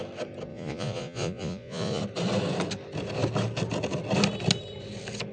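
Metal spoon scraping and digging into dry, powdery freezer frost: a dense gritty crunching with sharp crackles, loudest just before it stops about five seconds in. A steady low hum runs underneath.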